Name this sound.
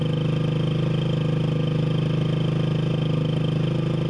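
dirt bike engine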